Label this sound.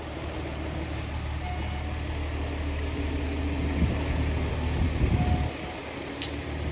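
fire engine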